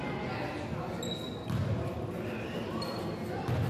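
Basketball bouncing a few times on a hardwood gym floor, in a large gym with voices in the background.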